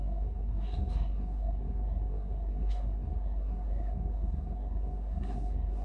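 Steady low machine hum with a constant mid-pitched whine running under it, and a few faint clicks.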